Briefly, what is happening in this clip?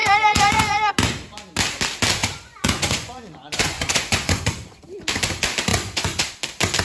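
Fireworks going off in rapid runs of crackling bangs, several bursts with short breaks between them, opened by a brief wavering high tone.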